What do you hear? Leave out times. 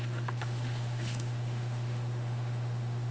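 Steady low engine drone, unchanging in pitch and level.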